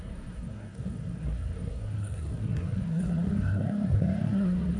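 Low engine rumble of a motor vehicle in street traffic, growing louder through the second half as it draws near or speeds up.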